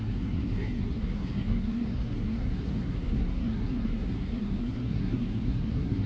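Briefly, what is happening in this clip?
Steady low mechanical hum with a constant droning tone, from background machinery or ventilation in the room. A few faint light clicks ride on it as a small screwdriver works the thermostat's terminal screws.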